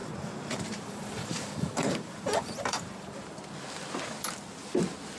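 A few short knocks and clunks of someone climbing into a DAF truck cab, the loudest about one and a half seconds in, with softer ones after it.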